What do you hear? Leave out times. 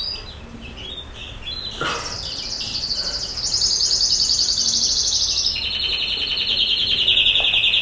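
A songbird singing in long, varied high-pitched phrases.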